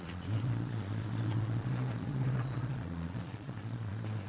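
A steady low motor hum that comes in about half a second in and eases off near the end, with a brief rustle of noise shortly before it fades.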